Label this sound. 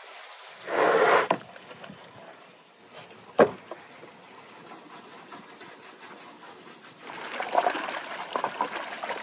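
water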